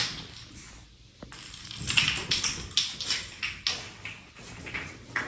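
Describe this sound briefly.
Kittens scampering and scuffling on a hard tiled floor: a quick, uneven run of scrapes and taps from paws and claws.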